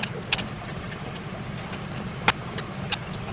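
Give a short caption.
Home cooking sounds: scattered clinks and knocks of utensils, pans and dishes over a steady low hum.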